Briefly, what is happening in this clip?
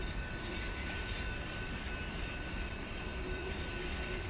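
Freight train of tank cars rolling past.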